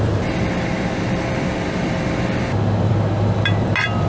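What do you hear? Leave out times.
Metal icing spatula scraping and clicking against a metal cake turntable while smoothing cream frosting: long runs of rapid clicks with a metallic ring. A low steady hum starts and stops several times.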